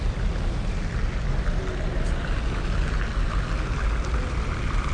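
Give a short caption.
Steady city street ambience: a continuous low rumble of traffic with an even wash of noise over it.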